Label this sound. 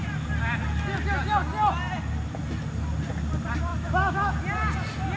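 players' shouts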